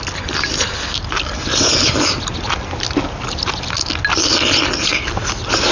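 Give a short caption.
Several people eating spicy steamed monkfish with bean sprouts: chewing and biting, mixed with many short clicks of chopsticks and a spoon against bowls.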